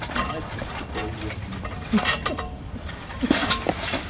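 Rustling and scuffing as a person clambers over a chain-link fence and steps through dry leaf litter, in irregular bursts that are loudest past the middle.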